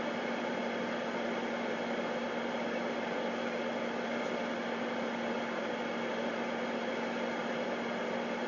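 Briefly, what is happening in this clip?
Air Tractor agricultural plane's Pratt & Whitney PT6A turboprop idling on the ground, propeller turning slowly. It runs as an unchanging hum with a dense whooshing hiss over it.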